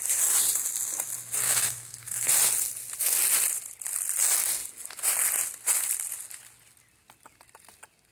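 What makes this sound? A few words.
footsteps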